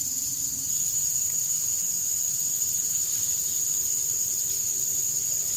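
Insects chirring in a steady, unbroken high-pitched drone.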